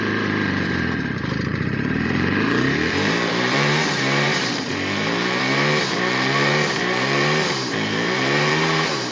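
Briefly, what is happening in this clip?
Jawa 350 two-stroke twin motorcycle engine running as the bike moves off.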